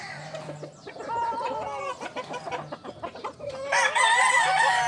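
Gamefowl chickens clucking, with a rooster's long, loud crow beginning about four seconds in.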